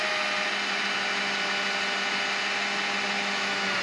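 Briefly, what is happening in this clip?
Electric drill running steadily, boring a small pilot hole into a boat's fiberglass.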